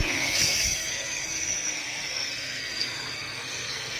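A machine running, with a steady hiss and a thin high whine that slowly falls in pitch.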